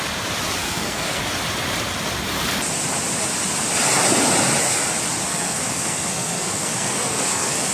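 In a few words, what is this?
floodwater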